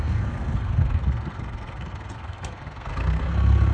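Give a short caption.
International Harvester 574 tractor's four-cylinder diesel engine running steadily as the tractor drives and works its front loader.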